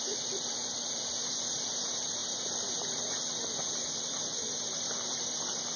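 Insects droning steadily at a high pitch without a break, with a faint low hum underneath.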